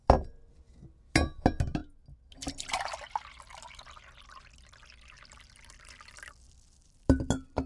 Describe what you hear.
Pouring Coffee (Several Times)
pour, cup